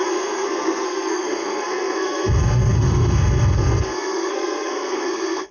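Loud steady test noise (a hiss) played through loudspeakers for an 85 dB level calibration. About two seconds in, the low-frequency speaker is switched in for about a second and a half, adding a deep rumble under the hiss, then muted again. The noise cuts off suddenly near the end.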